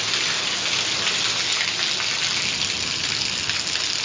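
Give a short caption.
Heavy monsoon rain pouring steadily, a dense hiss of drops spattering on a wet terrace floor.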